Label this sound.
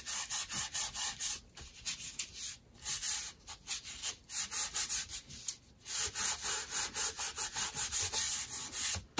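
ruler on paper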